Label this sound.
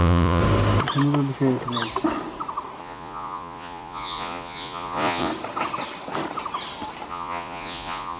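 vehicle engine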